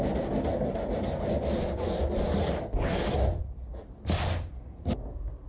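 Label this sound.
sandpaper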